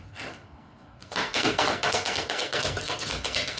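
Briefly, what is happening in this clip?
A deck of tarot cards being shuffled by hand.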